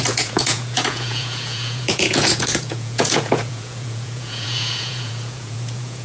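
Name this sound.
makeup items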